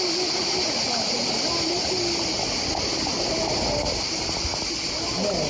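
Shallow river water running over a pebble bed, a steady high hiss, with faint voices of people talking in the background.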